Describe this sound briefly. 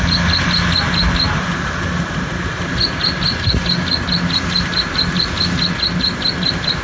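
Kubota DC-70 combine harvester's diesel engine running steadily at a distance while harvesting rice, a low even hum.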